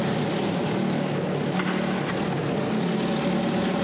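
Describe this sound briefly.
Several motorcycle engines running together at steady, high revs, loud and continuous, as three bikes circle the wooden wall of death.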